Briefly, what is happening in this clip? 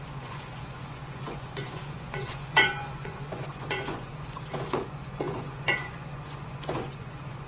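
Wooden spoon stirring chicken and shrimp frying in a metal pot, with irregular knocks and scrapes of the spoon against the pot.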